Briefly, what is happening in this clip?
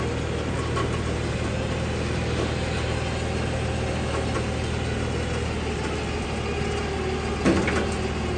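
Tow truck's engine running steadily, with a faint wavering whine above it, while the truck moves a load onto its trailer.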